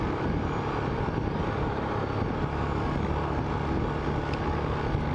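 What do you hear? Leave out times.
Single-cylinder 450 quad engine running steadily at cruising speed on a sandy wash, with a constant rush of wind over the microphone. There is no revving or let-off.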